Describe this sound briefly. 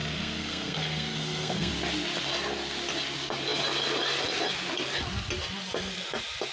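Food sizzling as it fries in oil in a metal wok, while a metal spatula stirs it. The spatula scrapes and clicks against the wok.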